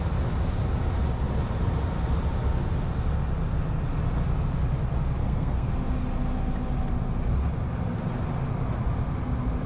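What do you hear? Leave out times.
Heavy truck's diesel engine running under way, with steady road and tyre noise.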